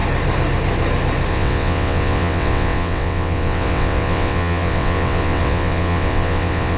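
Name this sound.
machine noise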